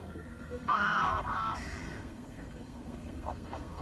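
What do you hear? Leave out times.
Greylag geese honking.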